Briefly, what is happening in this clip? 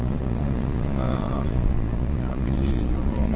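Steady road and engine rumble inside the cabin of a moving Toyota Hilux Revo pickup, with quiet voices at times.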